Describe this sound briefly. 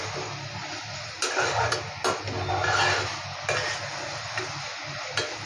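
A metal spatula stirring and scraping brinjal and drumstick pieces in a stainless-steel kadhai over a high gas flame, with a steady frying sizzle under irregular scrapes and clinks against the pan.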